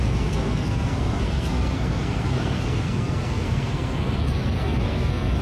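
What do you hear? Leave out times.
Steady low rumbling background noise with an even hiss above it, no distinct events.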